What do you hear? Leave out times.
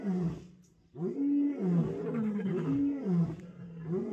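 Several lions roaring together in chorus: overlapping calls, one after another, each falling in pitch.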